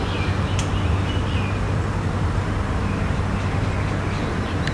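Outdoor ambience: a steady low rumble under an even background noise, with a few faint bird chirps in the first two seconds.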